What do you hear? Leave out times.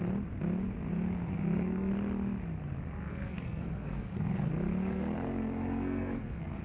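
Polaris Scrambler XP 1000 quad's twin-cylinder engine revving up and falling back again and again as the rider accelerates and lets off.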